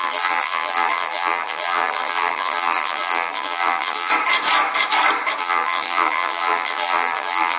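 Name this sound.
file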